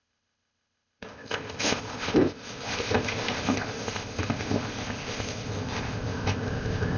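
A second of dead silence, then scattered light knocks and rustles from gloved hands working around a Yamaha FZ motorcycle, whose throttle cable has snapped. Under this, a faint engine idle grows slowly louder toward the end.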